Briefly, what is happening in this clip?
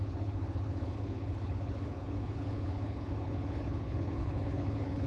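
Locomotive-hauled passenger train approaching and passing, its engine growing steadily louder.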